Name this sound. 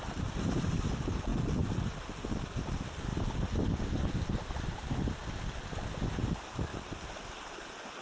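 stream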